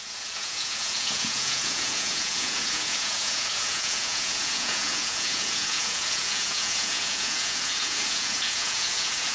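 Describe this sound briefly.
Beef pot roast sizzling in oil in a frying pan as it browns.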